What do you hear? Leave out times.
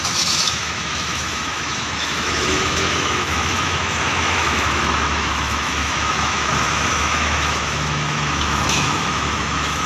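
Street traffic.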